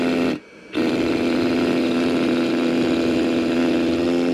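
Hilti Nuron TE 4-22 cordless SDS rotary hammer drill, with its dust-extraction attachment fitted, hammer-drilling a hole into concrete block. It gives a steady pitched hum, dips briefly about half a second in, then runs on steadily until it stops at the end.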